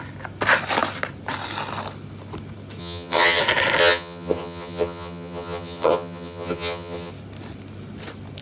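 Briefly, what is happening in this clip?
Hands stretching, pulling apart and squishing a pink slime: sticky tearing and crackling with soft pops and clicks.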